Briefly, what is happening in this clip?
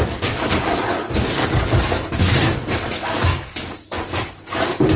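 Packaging being handled: plastic wrapping and cardboard rustling and crinkling, with a few light knocks against the cardboard and styrofoam packing.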